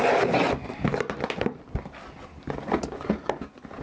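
Scissors slitting the packing tape along the seam of a cardboard box: a short tearing rasp near the start, followed by scattered clicks and taps as the cardboard is handled and the flaps are opened.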